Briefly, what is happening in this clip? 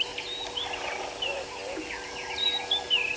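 Birds calling: many short, high chirps, each falling in pitch, over lower clucking calls, with a steady low electrical hum underneath.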